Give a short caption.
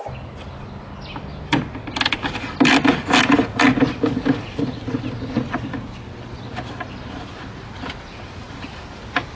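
Hands at work on a wooden dresser.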